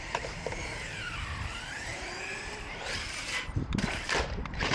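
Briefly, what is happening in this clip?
Traxxas Sledge RC monster truck's brushless electric motor whining, sliding up and down in pitch as it speeds up and slows, over tyre rumble on concrete.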